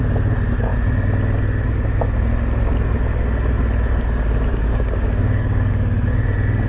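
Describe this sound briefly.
Honda CRF1000 Africa Twin parallel-twin engine running steadily under way, low-pitched and constant, as heard from a camera mounted on the moving motorcycle.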